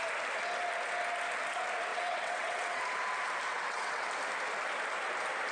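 Boxing arena crowd applauding and cheering, a steady roar of clapping and voices that does not let up.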